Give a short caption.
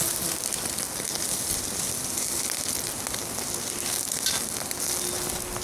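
Pork chops sizzling on a wire grill rack over an open wood fire: a steady hiss with scattered sharp pops and crackles.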